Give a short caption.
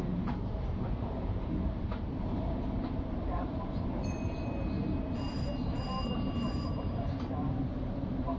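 Steady running rumble of an NS VIRM double-deck electric intercity, heard from inside the driver's cab while running through a tunnel.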